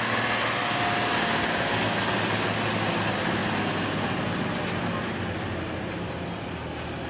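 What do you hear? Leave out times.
Farm tractor's diesel engine working hard under full load as it drags a weight-transfer pulling sled, running steadily and loudly.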